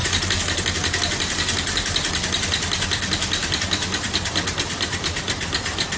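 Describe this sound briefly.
Beam-type model Stirling engine running, its beam linkage and flywheel mechanism ticking rapidly and evenly.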